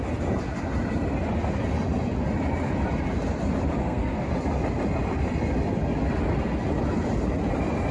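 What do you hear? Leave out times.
A long freight train's cars, covered hoppers and gondolas, rolling past on the rails in a steady, loud rumble of wheels on track.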